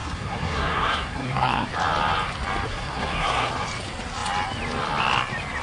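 Herd of wildebeest calling: a string of repeated grunting calls from several animals, coming about once a second and sometimes overlapping.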